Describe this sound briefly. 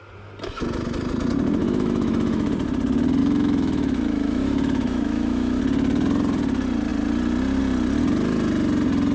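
Dirt bike engine running at low revs on a slow trail climb, its pitch rising and falling with small throttle changes.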